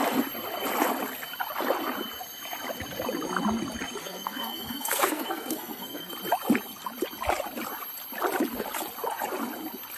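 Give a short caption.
Feet wading through a shallow river, splashing with each stride in an uneven rhythm over the running water.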